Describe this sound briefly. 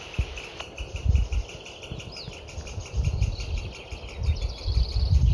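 Woodland ambience.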